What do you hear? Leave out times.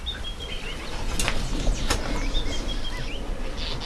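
Birds chirping.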